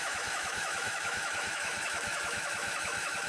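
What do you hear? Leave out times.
Electric starter cranking a Briggs & Stratton Intek OHV V-twin mower engine over with steady, even pulses. It is on choke, turning over so the fuel pump can draw gas up and fill the empty carburetor float bowl.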